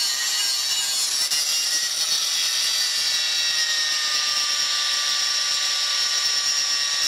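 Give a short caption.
Electric power tool, most likely an angle grinder, running flat out with a loud high whine.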